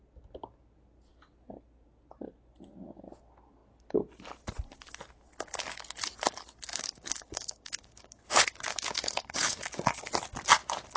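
A foil Panini Contenders basketball card pack torn open by hand, its wrapper crinkling. A few faint taps come first, then a dense run of crackling tears from about four seconds in, loudest in the second half.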